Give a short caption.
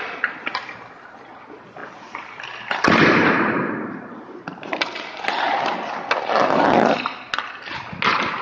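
Ice hockey goalie practice.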